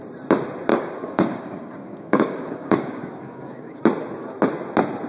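Aerial firework shells bursting: a string of about eight sharp bangs at irregular intervals, each trailing off briefly.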